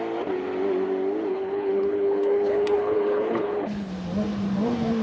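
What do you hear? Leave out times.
Ferrari 488 Evo's twin-turbo V8 race engine under hard acceleration, its note repeatedly climbing and dropping through gear changes. The sound breaks off and restarts abruptly several times.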